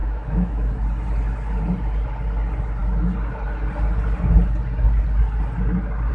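Vehicle engine and road noise heard from inside the cab while driving on a wet road in heavy rain, with the steady hiss of rain and spray on the vehicle. A soft low knock repeats about every second and a quarter.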